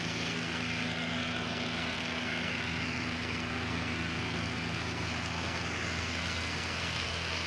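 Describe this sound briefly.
Mahindra 265 DI Power Plus tractor's three-cylinder diesel engine running steadily, driving a thresher, with the thresher's steady mechanical rush mixed in.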